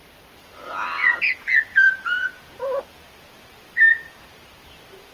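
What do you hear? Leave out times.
Blue-fronted amazon parrot whistling: a quick run of short notes stepping down in pitch, ending on a lower note.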